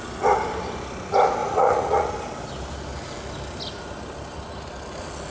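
A dog barking: four short barks between about a half and two seconds in, the last three close together, over a steady low background noise.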